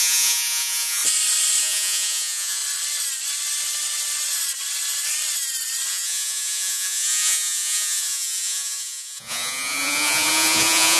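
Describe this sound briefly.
Angle grinder with a sanding disc grinding the rusty steel blade of a butcher's chopper: a scraping hiss over the grinder's motor whine.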